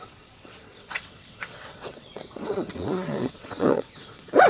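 A dog whining: a few short rising and falling whines in the second half, the loudest near the end, after a few light clicks.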